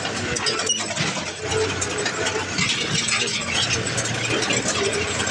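Tractor's diesel engine running steadily as the tractor drives along a rough dirt track, heard from the driver's seat, with a busy clattering rattle over the engine note.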